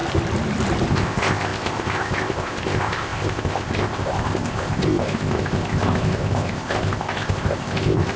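Outdoor lakeshore ambience: wind rumbling on the microphone, with scattered light ticks and a faint steady hum underneath.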